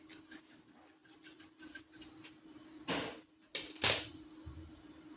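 Scissors cutting through blouse fabric, with small snipping clicks, then two louder handling noises of fabric and scissors about three and four seconds in, the second the loudest.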